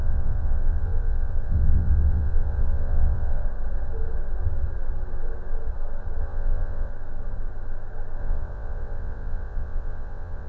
Jasonys, Lithuania, inner sounds of viaduct
contact microphones on metalic constructions of abandoned viaduct